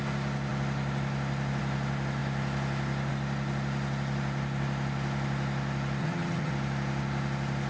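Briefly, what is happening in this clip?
The Mercedes-Benz six-cylinder turbo diesel of a John Deere 400D articulated haul truck running at a steady idle, its pitch and loudness unchanging.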